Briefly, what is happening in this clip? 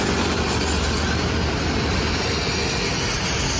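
Street traffic noise: a steady hum of road vehicles.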